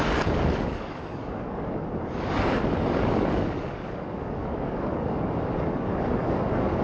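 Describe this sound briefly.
Wind rushing over the microphone of a camera on a paraglider pilot in flight.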